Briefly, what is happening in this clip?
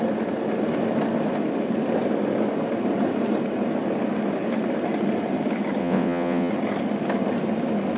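A 7 mm scale model train rolling past on its track.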